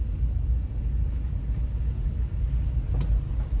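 A steady low rumble of wind on the microphone.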